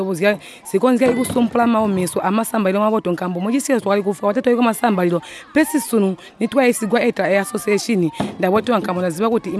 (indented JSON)
{
  "title": "Sebungwe River Mouth, Binga, Zimbabwe - Now we will speak for ourselves...",
  "date": "2016-05-24 15:30:00",
  "description": "The day at Sebungwe River Mouth Primary School also saw the election of a new Association. Representatives from three of Zubo Trust’s Women’s projects were coming together for an induction on the importance of such an association delivered by members of the Ministry of Women Affairs, Binga office. The training concluded with the election of the new Association’s board. The participating women were from the Bbindawuko Cooperative, the Siachilaba Fish Market Association and the Tuligwasye Women. The new Association will now represent the women’s concerns on district level – meaning in an environment, which up to now was dominated by men.\nHere, a statement of the just elected chairlady of the new Association, Grace Mudimba member of the Tuligwasye Women.",
  "latitude": "-17.75",
  "longitude": "27.23",
  "altitude": "502",
  "timezone": "Africa/Harare"
}